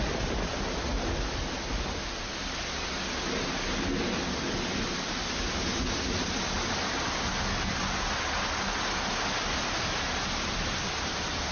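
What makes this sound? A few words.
thunderstorm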